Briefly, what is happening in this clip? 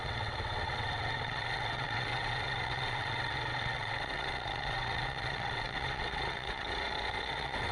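ATV engine running steadily as the quad is ridden along a dirt trail, its note rising and dipping slightly with the throttle a few times, over a constant rush of noise.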